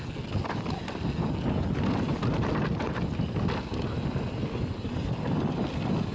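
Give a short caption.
YT Tues Core 4 29 downhill mountain bike ridden fast down a dirt trail: tyres rolling over loose dirt and the bike rattling with many small knocks over the bumps, with wind buffeting the microphone.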